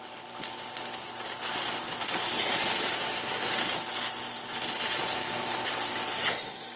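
Water-cooled wet grinding wheel grinding a small metal extruder drive gear held against the stone: a wet hissing scrape builds up, holds for several seconds, then stops suddenly near the end as the part is lifted off, leaving the grinder's motor hum.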